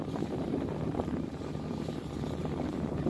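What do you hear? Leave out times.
Small car ferry under way, its engine running with a steady low hum, and wind buffeting the microphone over the rush of river water along the hull.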